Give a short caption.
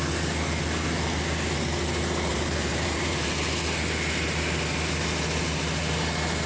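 Fire truck's engine running steadily close by, a heavy low hum under a noisy rush.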